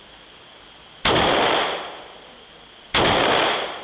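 Two shots from an H&K USP 9mm pistol, about two seconds apart, each ringing on for over half a second in the enclosed shooting booth of an indoor range.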